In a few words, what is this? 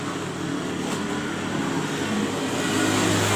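motor vehicle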